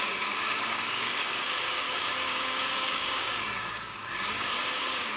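Countertop glass-jar blender running at speed, puréeing boiled green tomatoes and chiles with a little of their cooking water. Its sound dips briefly about three and a half seconds in and begins to die away at the end.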